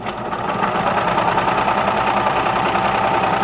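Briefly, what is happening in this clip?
Baby Lock Celebrate serger running at a steady stitching speed, overlocking a seam in knit fabric.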